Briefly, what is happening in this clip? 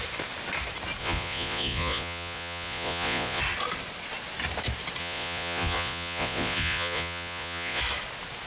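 A shovel and long-handled digging tools scraping and striking stony soil and rock, in an irregular run of sharp clinks and scrapes, as a rock buried in a dirt road is dug out.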